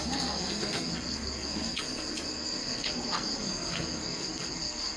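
Crickets chirring steadily in one high continuous tone, with a few light clicks of a fork and spoon against a metal tray.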